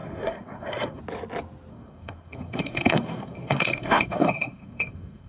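Handling noise of small hard objects being set against a window pane: soft scuffs at first, then a run of sharp clicks, knocks and clinks, loudest about three to four seconds in.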